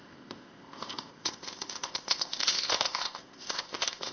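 Foil wrapper of a Panini Select soccer card pack crinkling as it is torn open and crumpled by hand: a dense run of sharp crackles from about one and a half seconds in.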